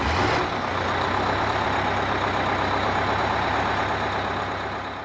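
A large vehicle engine starts up with a sudden surge, then runs steadily with a low hum under a broad rushing noise, fading out near the end.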